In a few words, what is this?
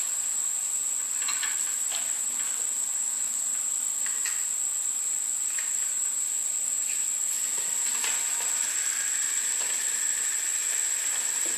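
insects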